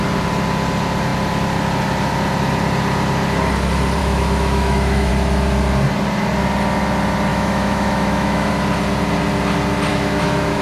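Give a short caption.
CNC vertical machining centre running a cut: steady mechanical hum with several held tones from the spindle and drives, and the low hum shifts a few times as the machine changes speed.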